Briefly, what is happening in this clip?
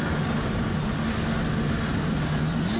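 Stand-up jet ski's two-stroke engine running under way, over the rush of water and spray.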